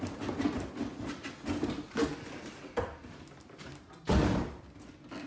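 Cardboard packaging being handled: a boxed action figure slid out of a cardboard box, with scraping and scattered knocks and one loud thump about halfway through.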